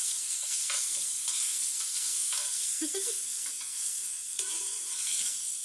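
Beef chunks sizzling in hot oil in a tall aluminium pot, stirred with a spoon that scrapes and clicks against the pot at intervals over a steady frying hiss.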